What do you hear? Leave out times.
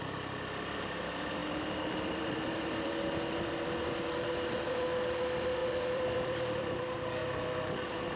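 Motorbike engine running steadily while riding, its pitch drifting slowly up and down over an even rushing noise.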